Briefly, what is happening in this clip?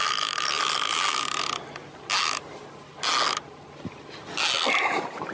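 Fishing reel under load from a hooked Russian sturgeon, giving a rattling mechanical whirr in bursts.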